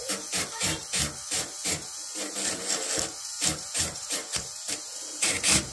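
Electric nail drill with a ceramic bit grinding down a gel nail extension, in rhythmic back-and-forth strokes about three to four a second. The strokes grow louder about five and a half seconds in.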